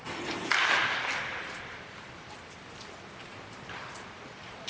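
Baseball bat striking balls in an indoor batting cage. One loud crack comes about a second in and fades slowly as it echoes through the large hall, with a fainter crack near the end.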